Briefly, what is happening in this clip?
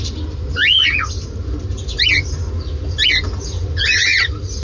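Cockatiels chirping and squawking in a string of short, rising and falling calls, some louder than others, over a steady low hum.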